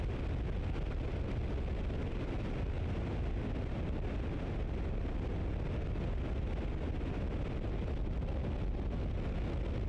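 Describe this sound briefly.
Loud, steady wind rush on a camera mounted on the outside of a Porsche 944 lapping a race track at speed, with the car's four-cylinder engine running under load beneath it.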